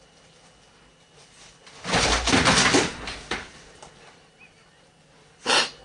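A Jack Russell terrier jumping from a plastic laundry basket onto a bed: a scramble of thumps and rustling about one and a half seconds in, lasting about a second and a half. A short rustle near the end.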